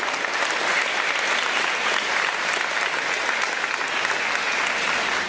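Audience applauding: many hands clapping together in a dense, steady patter that dies down near the end.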